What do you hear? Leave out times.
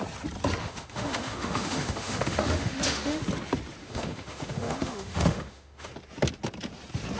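Cardboard boxes being pulled about and shifted, with rustling, scraping and knocks, while people talk in low voices over it.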